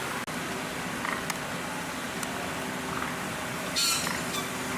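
Steady outdoor background noise with a low hum, broken by a few faint clicks and a brief high rustle about four seconds in.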